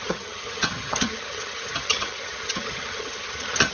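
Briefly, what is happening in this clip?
Spoon stirring raw chicken pieces and chopped vegetables in the stainless steel inner pot of an Instant Pot on sauté: a steady light sizzle with scattered clicks and scrapes of the spoon against the pot.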